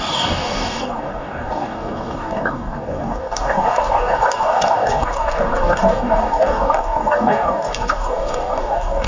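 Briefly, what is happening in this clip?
Underwater sound picked up through a diving camera's housing.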